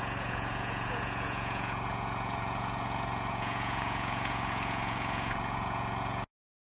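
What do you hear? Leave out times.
An engine running steadily at constant speed.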